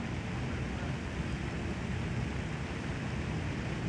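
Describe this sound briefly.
Steady rushing outdoor noise.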